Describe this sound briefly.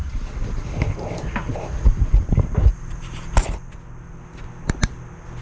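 Footsteps and knocking thumps on a sailboat's wooden companionway steps as someone climbs out of the cabin, with a few sharp knocks, over a low steady hum.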